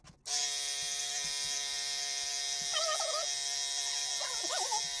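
Electric hair clippers switched on about half a second in and running with a steady buzzing hum.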